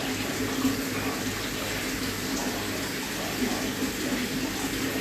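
Aquarium water circulation running steadily: a constant rush of water from the tank's single working circulation pump, with a faint low hum underneath.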